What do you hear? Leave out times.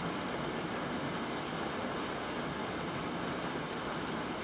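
Falling water rushing and splashing steadily down a cave shaft, a loud, even noise with no breaks.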